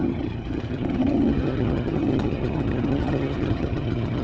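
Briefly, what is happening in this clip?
Dirt bike engine being ridden hard over rough trail, its revs rising and falling constantly.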